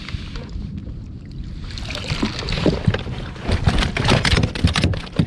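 Close handling noise on a small skiff: a jacket sleeve rustles over the camera as the angler reaches across, with a run of sharp knocks and clicks from rod and line handling. It grows denser from about one and a half seconds in and is loudest near the end.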